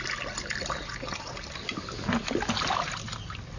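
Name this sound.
rooster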